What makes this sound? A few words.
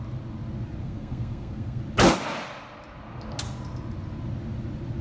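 gunshot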